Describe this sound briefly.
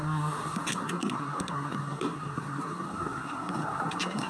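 Steel pick scraping and tapping in the head of a vintage Snap-on GM-70M ratchet, working at the oil-soaked, gummy pawl mechanism that has just broken free. There are scattered small metal clicks.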